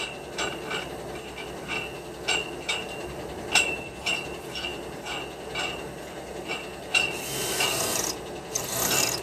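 Hand work on steel concrete formwork: a run of light metallic clicks or taps, two to three a second, each with a brief ring. Near the end come two bursts of hissing, scraping noise.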